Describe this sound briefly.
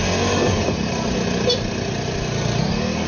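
Motorcycle engine running close by, its pitch rising and falling with the throttle.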